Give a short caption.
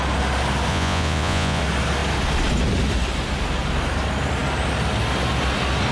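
Diesel engine of a Volvo truck running steadily at low speed.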